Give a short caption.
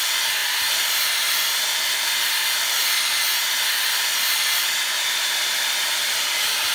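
Hot-air heat gun blowing steadily onto a phone's back glass, heating it to soften the adhesive.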